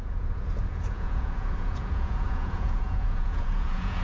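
Steady low rumble of engine and tyre noise inside a moving car's cabin, with a couple of faint ticks.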